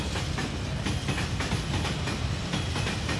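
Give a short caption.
A freight train of Falns four-axle hopper wagons rolling past: a steady, loud rumble of steel wheels on the rails with a rapid clickety-clack.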